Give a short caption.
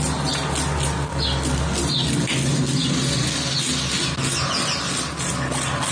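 Kamisori-style straight razor scraping stubble through shaving lather.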